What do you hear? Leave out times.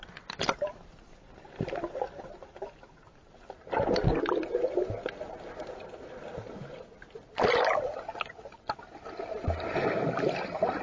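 Sea water splashing and sloshing around an action camera at and under the surface.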